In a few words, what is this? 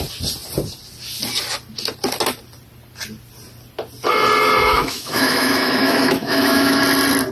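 cutting machine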